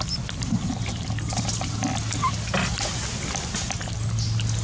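A group of macaques shifting about at close range on dry leaves and dirt: scattered rustles and clicks with a few brief, soft calls, over a steady low hum.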